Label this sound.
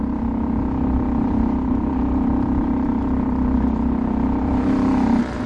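boat motor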